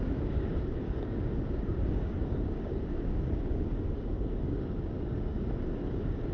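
Sea surf washing steadily, with wind on the microphone.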